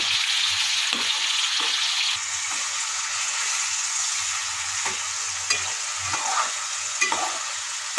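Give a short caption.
Fish pieces shallow-frying in oil in a metal pan: a steady sizzle.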